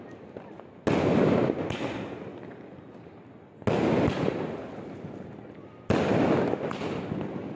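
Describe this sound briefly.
Aerial fireworks bursting overhead.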